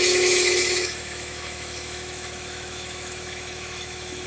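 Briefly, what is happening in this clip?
John Deere 1025R compact tractor's three-cylinder diesel running steadily at idle while pulling a disc bedder through tilled soil, with a steady whine over the engine hum.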